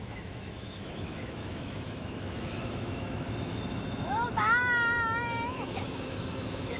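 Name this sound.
crane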